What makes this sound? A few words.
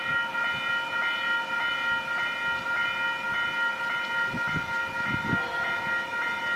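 level crossing bell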